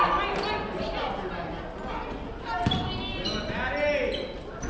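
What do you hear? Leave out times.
A basketball bouncing as it is dribbled on a hardwood gym floor, with voices calling out now and then.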